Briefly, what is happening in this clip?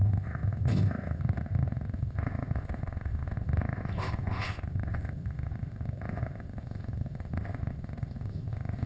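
A kitten purring steadily: a low, motor-like purr close to the microphone.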